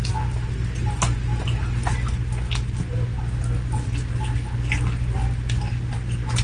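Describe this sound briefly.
Close-up mouth sounds of someone eating grilled chicken by hand: chewing, with frequent short wet clicks and smacks. A steady low hum runs underneath.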